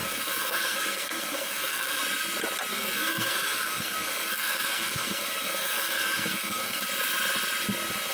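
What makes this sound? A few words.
hiss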